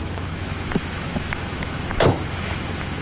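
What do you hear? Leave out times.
Jeep door being opened.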